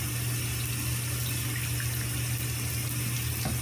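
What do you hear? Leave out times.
Water running steadily in a bathtub and into its drain, over a steady low hum.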